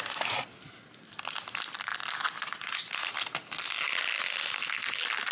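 Clear plastic packaging bag crinkling as it is handled, with a brief pause about half a second in and the loudest crinkling a few seconds later.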